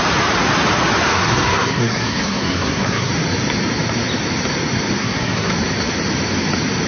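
Steady hiss of heavy rain that cuts off abruptly about one and a half seconds in, leaving a quieter steady background hiss with a short click near the end.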